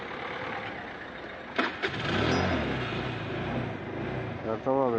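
Scooter engine idling, then a click and a twist of the throttle about one and a half seconds in: the engine revs up for a couple of seconds, its pitch wavering, and drops back toward idle.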